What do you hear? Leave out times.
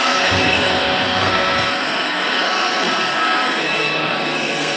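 iRobot Roomba robot vacuum running on carpet: a steady whir of its motor and brushes with a thin, steady high whine on top.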